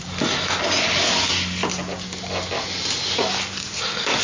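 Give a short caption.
Scattered light knocks, clicks and rubbing from hands and tools working a wet vinyl stripe on a car body, over a steady low hum.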